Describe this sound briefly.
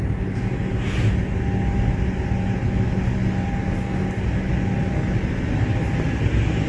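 Steady low hum and rumble of an empty underground station platform, with a faint higher tone that comes and goes and a few light ticks.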